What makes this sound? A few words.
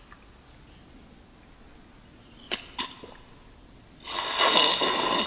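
human voice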